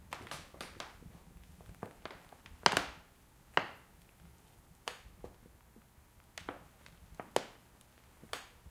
Creaking Wooden Floor
Wooden Creaking on some floor movement. Slow and faster. Best for horror scenes or ambient for a wooden ship.